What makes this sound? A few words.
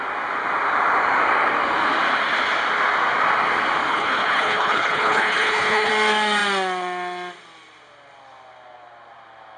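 vehicle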